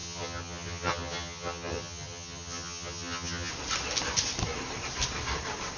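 Two sun bears play-fighting at close quarters: heavy panting breaths and scuffling, with scattered sharp clicks.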